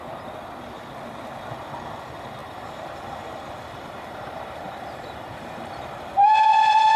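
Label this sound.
steam whistle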